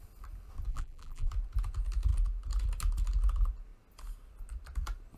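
Typing on a computer keyboard: a quick, irregular run of key clicks for several seconds, over dull low thumps that are the loudest part.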